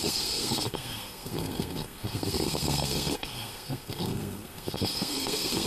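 A sleeping bulldog puppy snoring faintly, with low snores and soft breath hiss over several slow breaths.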